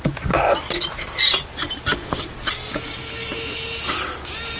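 Light clicks and taps of a screwdriver bit being seated on a small screw, then about two and a half seconds in the Xiaomi WowStick 1F+ electric precision screwdriver's motor runs with a steady high whine, breaks off briefly near the end and starts again.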